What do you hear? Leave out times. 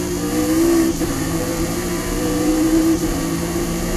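Chevrolet Nova race car's V8 engine pulling hard, heard from inside the cockpit.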